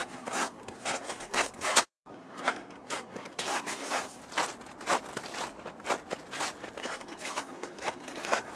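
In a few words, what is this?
footsteps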